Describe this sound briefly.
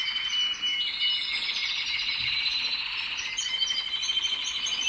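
Canaries singing: continuous high-pitched trills and warbling.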